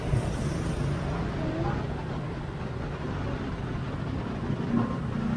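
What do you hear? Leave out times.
Motorbike riding in city traffic: a steady low engine and road rumble with the noise of the surrounding traffic.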